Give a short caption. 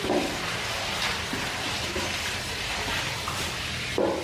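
Water from a garden hose splashing and running while brooms and a squeegee scrape and push flood mud and water across the floor. The water hiss is steady.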